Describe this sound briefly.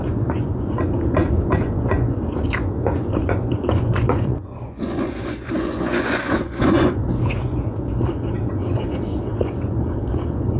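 Close-miked eating of chewy noodles.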